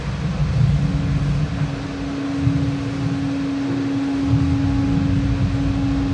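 Low, wavering rumbling drone with a single steady held tone that comes in about half a second in and stops just before the end: an ambient soundscape from the performance's score.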